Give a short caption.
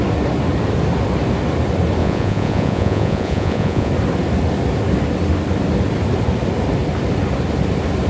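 A long escalator running, heard while riding it: a steady low rumble from its moving steps and drive.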